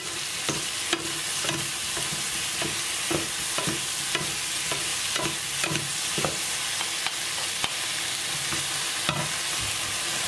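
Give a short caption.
Mushrooms, pointed peppers and onions sizzling as they fry in oil in a nonstick pan, with frequent clicks and scrapes of a spoon stirring them.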